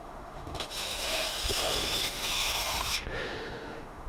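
Ceramic honing wheel on a wooden holder rolled along the edge of a steel scythe blade, honing the secondary edge by friction as the wheel turns only slightly. One hissing scrape runs from about a second in to about three seconds, ending with a small click.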